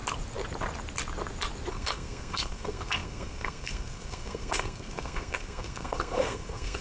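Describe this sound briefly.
Close-miked chewing and biting of roast chicken eaten by hand: a dense run of sharp, irregular mouth clicks and crunches.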